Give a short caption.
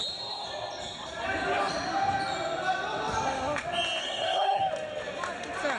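A volleyball being struck and bouncing during a rally in a school gym, several sharp hits echoing in the large hall, with players' calls and spectators' voices throughout.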